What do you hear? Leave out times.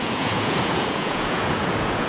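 Small waves washing onto a sandy beach, a steady rush of surf, with wind noise on the microphone.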